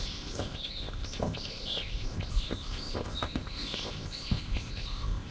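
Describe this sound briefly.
Small birds chirping and calling again and again in the trees, over the soft footsteps of someone walking along a path.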